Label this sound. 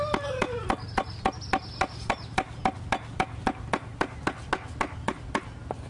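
cleaver chopping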